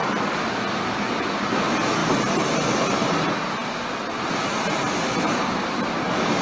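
Steady hiss and rush of steam in the cab of a BR Standard Class 9F steam locomotive, swelling and easing a little, with no distinct exhaust beats.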